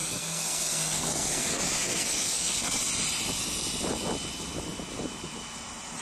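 VMZ-5298.01 trolleybus passing close by. A steady low electric hum is heard for the first second or so, then the hiss of its tyres on the damp road peaks about two seconds in and fades as it moves away.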